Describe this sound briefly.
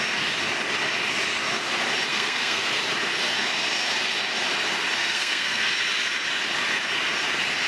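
Boeing 737-300's CFM56 turbofan engines running at idle with a steady whine.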